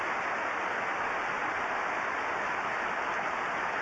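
A large audience applauding, a steady, even clapping.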